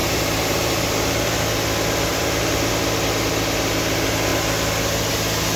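Tractor engine and grain auger running steadily while soybeans pour out of a gravity wagon's chute into the auger hopper, a continuous machine drone under a dense hiss of flowing grain.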